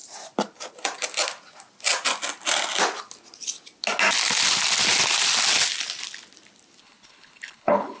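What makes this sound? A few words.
paper packaging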